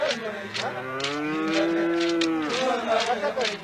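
A long, low blast on a curved horn trumpet, its pitch swelling up and sagging off over nearly two seconds and starting again at the very end. Under it, sharp knocks or beats come evenly, about three a second.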